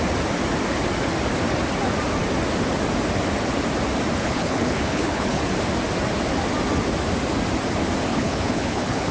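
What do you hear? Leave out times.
Iguazu Falls: many large waterfalls plunging into a rocky gorge, a loud, steady rush of falling water that does not change.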